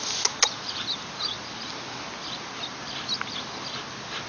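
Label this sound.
dog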